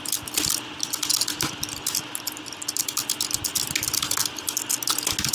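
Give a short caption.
Typing on a computer keyboard: quick, irregular keystrokes in runs with short pauses, over a faint steady hum.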